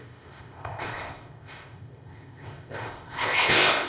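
Seat of a hunting tripod stand being fitted onto its post on the steel platform: a few faint knocks and rubs, then a louder sliding scrape about three and a half seconds in.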